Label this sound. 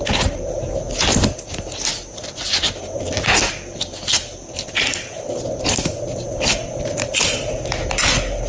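slime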